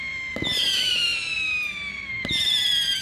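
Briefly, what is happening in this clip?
Fireworks going off.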